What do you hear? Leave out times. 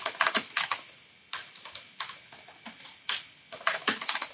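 Typing on a computer keyboard: a short run of keystrokes, a brief pause.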